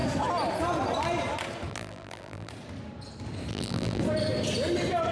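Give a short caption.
Voices calling out in a school gymnasium during a basketball game, with a basketball bouncing on the hardwood court. The sound carries the echo of the hall.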